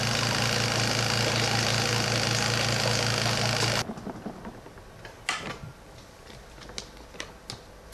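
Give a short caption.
KUPPET twin-tub mini washing machine's spin-dryer motor running with a steady hum, spinning water out of the washed clothes.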